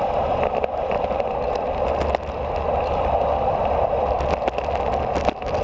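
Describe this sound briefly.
Steady rush of wind and road noise on a vehicle-mounted action camera descending a mountain road.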